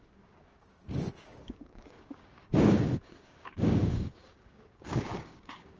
Walking along a small road, some cows went to see us. We were their television ! I recorded 2 cows eating. Microphones are almost into the muzzle, it's disgusting !